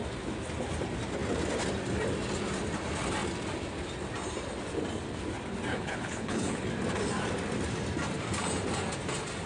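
Freight cars of a Norfolk Southern train rolling past: centerbeam flatcars loaded with lumber, then a covered hopper and a boxcar. The sound is a steady rumble with wheels clacking over the rail joints.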